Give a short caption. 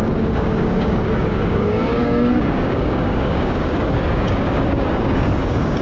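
Snowmobile engine running under way.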